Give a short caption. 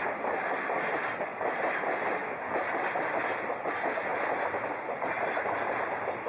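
A diesel freight train passes: the locomotive's running grows steadily louder as it approaches.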